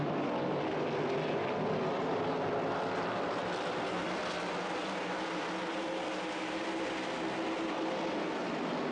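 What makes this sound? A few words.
engine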